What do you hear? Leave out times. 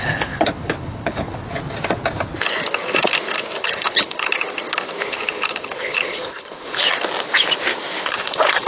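Irregular clicks and metallic clinks and rattles of a seatbelt retractor and its bolt being worked loose by hand from behind a car's interior trim panel.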